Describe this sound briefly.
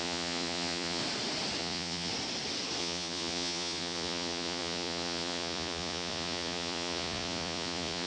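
Ocean surf breaking on a rocky shore and washing over boulders: a steady rushing hiss of foaming water that swells a little as waves surge in.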